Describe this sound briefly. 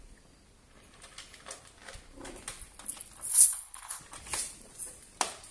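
Cats eating on the floor of a wire cage: irregular small clicks and rattles.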